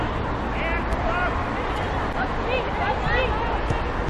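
Players' short shouts and calls across a football pitch, many brief cries scattered over a steady background hiss of stadium noise.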